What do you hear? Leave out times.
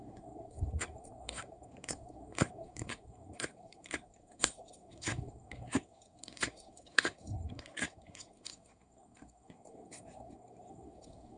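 Sticky pink slime being peeled and pulled by hand out of a plastic compartment palette, giving a run of sharp clicks and crackles.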